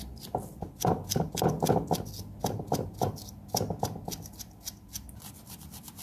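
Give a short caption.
Abrasive scouring pad rubbing over small metal lighter parts in quick back-and-forth strokes that come in spells.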